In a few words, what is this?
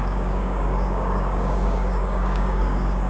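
insects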